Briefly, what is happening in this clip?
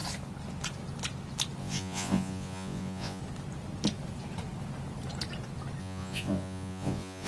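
People eating with their hands.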